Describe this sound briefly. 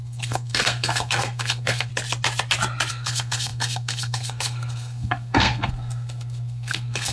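Tarot cards being shuffled by hand in several bouts of quick papery clicks.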